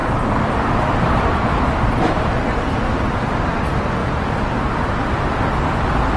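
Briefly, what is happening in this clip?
Street traffic.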